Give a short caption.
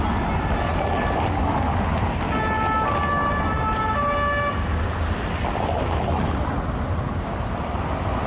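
Steady road traffic, cars driving over cobblestones.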